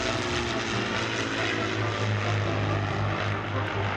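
Avro Lancaster bomber's four Rolls-Royce Merlin V12 piston engines and propellers running steadily in a flypast, a loud, even, low hum.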